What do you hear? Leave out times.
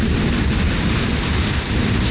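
Heavy rain pouring down steadily in a thunderstorm, with thunder rumbling low several times.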